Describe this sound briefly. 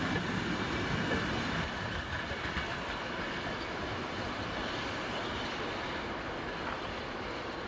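Steam-hauled train of vintage passenger coaches rolling past.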